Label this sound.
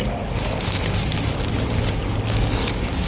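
room ambience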